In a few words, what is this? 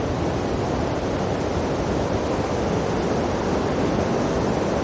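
stream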